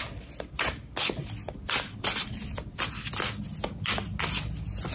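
Tarot cards being shuffled by hand: a quick, even run of papery swishes, about three a second.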